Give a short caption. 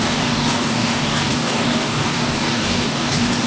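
Steady whir of a kitchen ventilation fan with a low hum, over soft handling noises as raw pork shoulders are wiped with paper towels and moved on a stainless steel table; a few light knocks.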